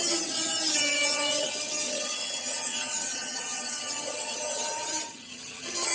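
Corded angle grinder with a cut-off disc cutting into the steel bed side of a truck: a motor whine that wavers in pitch over a grinding hiss, with a brief drop-out about five seconds in.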